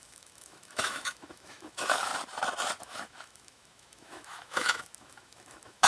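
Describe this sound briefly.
A small shovel scooping snow and dirt and dumping it onto a smoking campfire to put it out.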